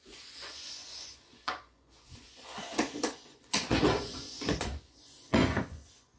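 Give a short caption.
Rustling and knocking of things being handled in a small room, like a cupboard or drawer.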